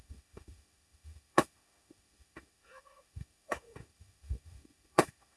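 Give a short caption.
Scattered sharp firecracker pops.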